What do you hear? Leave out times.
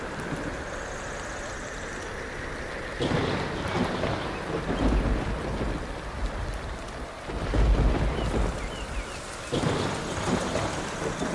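Thunderstorm: steady heavy rain with rolling thunder.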